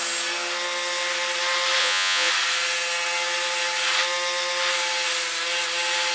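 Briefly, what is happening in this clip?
Bench grinder spinning a wire wheel while hand-forged iron chest handles are held against it, the steel bristles scrubbing the metal clean. A steady motor hum under a scratchy hiss.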